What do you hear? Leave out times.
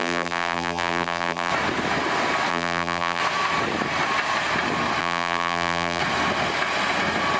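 Liugong B160C crawler bulldozer's diesel engine running steadily under load as its blade pushes soil.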